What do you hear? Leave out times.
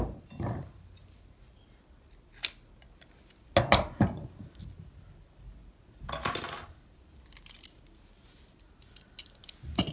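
Metal weight hooks of a circular sock machine clinking and rattling in several separate bursts as they are unhooked from the finished sock and set down.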